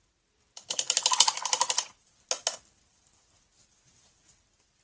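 Rapid run of light tapping clicks, about ten a second for just over a second, then two sharper taps: a paintbrush dabbing against the painting surface.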